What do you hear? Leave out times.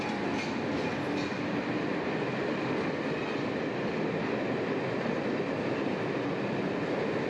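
Slam-door electric multiple unit running along a station platform: a steady rumble of wheels on the rails.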